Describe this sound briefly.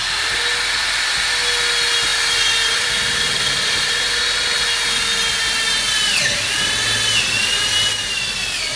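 Corded power tool running under load: a loud high whine whose pitch dips and recovers several times as it bites into the work.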